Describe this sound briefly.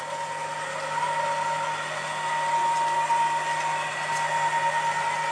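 Stepper motors and drivers of a home-built CNC router giving a steady high-pitched whine over a low hum.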